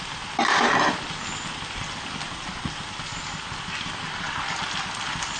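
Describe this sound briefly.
Potato slices deep-frying in hot oil with a steady sizzle.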